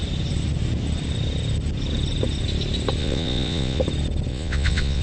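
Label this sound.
insect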